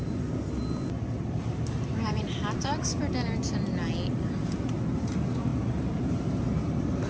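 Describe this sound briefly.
Steady low rumble of supermarket background noise.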